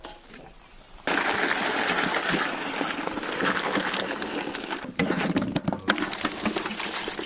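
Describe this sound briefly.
Boiled potato slices and their water poured from a metal bowl into a perforated aluminium colander.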